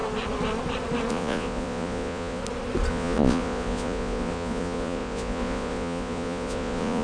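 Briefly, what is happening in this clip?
Italian hybrid honey bees buzzing in a steady drone around an open hive.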